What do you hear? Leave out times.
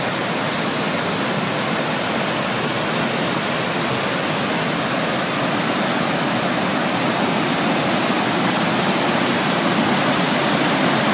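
Athabasca Falls.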